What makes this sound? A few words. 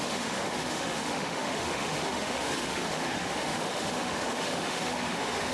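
train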